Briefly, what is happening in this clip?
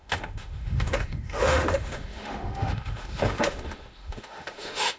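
Irregular plastic clicks, knocks and a few heavier thuds as the retractable cargo cover of a Volvo V70 estate is unclipped and lifted out of the load area.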